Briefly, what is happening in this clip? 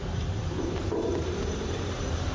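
Steady low rumble and hum of background noise.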